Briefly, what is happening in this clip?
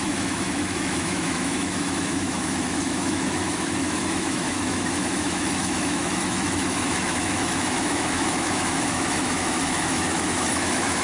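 YAMAH DC105 Plus combine harvester running steadily as it cuts and threshes lodged rice in soft, boggy ground.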